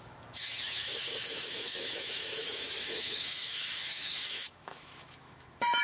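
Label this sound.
aerosol spray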